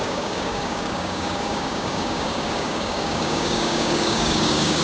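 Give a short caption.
Truck engine idling steadily.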